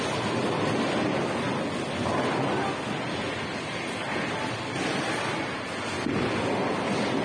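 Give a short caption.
Bowling alley din: bowling balls rumbling down the lanes and pins crashing.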